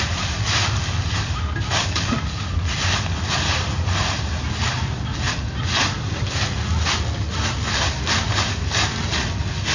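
Twig broom sweeping dry leaves on bare dirt ground: repeated scratchy strokes, about two a second, over a steady low rumble.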